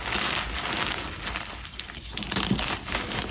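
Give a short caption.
Pieces of dyed and plain gym chalk crunching and crumbling up close, in an irregular run of crisp cracks and powdery crumbles.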